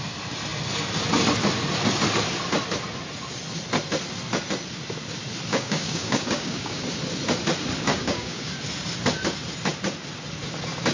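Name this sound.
train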